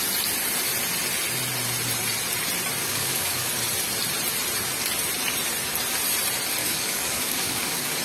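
Ground beef frying in a wok: a steady sizzling hiss with scattered small pops.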